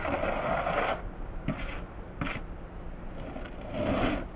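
A trowel scraping and scooping wet cement mortar in a plastic tub: several short, rough scrapes.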